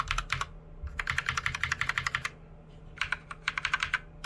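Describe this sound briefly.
Typing on a Thunderobot KG3104R mechanical keyboard with red linear switches.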